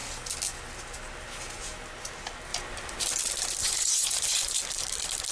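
Foil baseball card pack wrapper handled, then torn open and crinkled. The crackling gets much denser and louder about halfway through.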